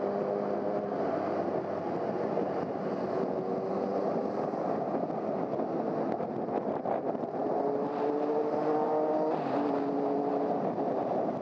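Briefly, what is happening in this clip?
Onboard sound of a Honda CBR250R motorcycle being ridden: steady wind rush with the engine running underneath.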